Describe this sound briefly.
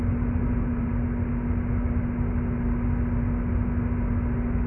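A steady machine hum with one constant pitch, of unknown source. A few faint clicks and taps come from a stuffed bell pepper and a china plate being handled.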